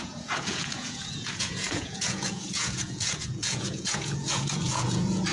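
Hand trowel stabbing and scraping into dry garden soil around a small bougainvillea's roots: a quick, irregular series of crunches and scrapes. A low steady hum comes in near the end.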